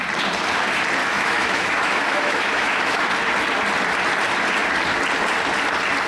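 Audience applauding steadily, a dense round of clapping with no let-up.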